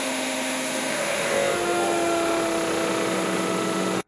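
A motor or engine running steadily after starting up, its pitch dropping at first and then holding; it stops abruptly near the end.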